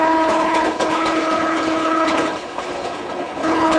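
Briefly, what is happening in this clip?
Chicago L rapid transit train running on the rails, heard from inside the front car.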